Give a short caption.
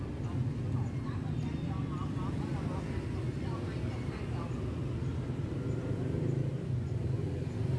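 Street traffic of motorbikes, scooters and cars: engines running at low speed with a steady low hum as vehicles pass close by. Voices can be heard faintly in the background.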